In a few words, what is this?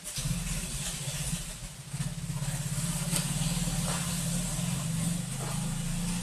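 engine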